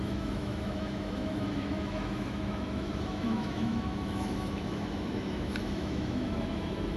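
Steady room hum of air conditioning with a low drone, and a single light tap about five and a half seconds in as a card is handled on the table.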